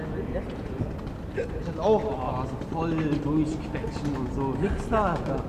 Berlin: Vermessungspunkt Maybachufer / Bürknerstraße - Klangvermessung Kreuzkölln ::: 24.06.2010 ::: 01:32
Berlin, Germany, 24 June 2010